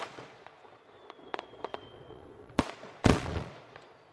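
Aerial firework shells bursting: a sharp bang at the start, another near three seconds in, and the loudest just after it with an echoing tail, with smaller pops and crackles scattered between.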